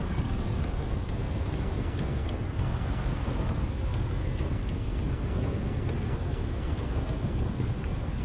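Steady low roar of a vehicle on the move, with wind buffeting the microphone.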